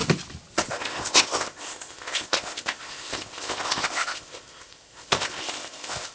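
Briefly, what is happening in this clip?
Kittens scrambling around a pop-up fabric play tent: scratchy rustling and crinkling of the tent fabric, claw scrapes and light paw taps on the floor. The clawing gets louder and busier in the last part as a kitten climbs up the side of the tent.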